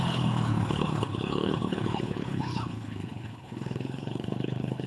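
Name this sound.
ATV engine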